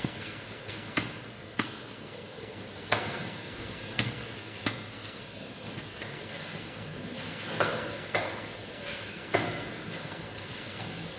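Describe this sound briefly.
Cleaver chopping through a threadfin fish into steaks on a wooden chopping block.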